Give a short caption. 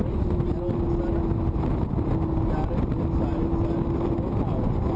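Lamborghini V10 engine heard from inside the cabin at track speed, over steady road and wind noise.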